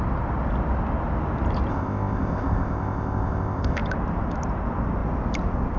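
Steady low rumble with faint water sloshing and a few small drips and ticks about three and a half to five and a half seconds in, as a pike is held in the river shallows to recover before release.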